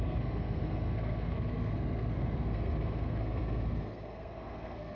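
Low, steady engine hum of an idling vehicle, which drops away sharply about four seconds in.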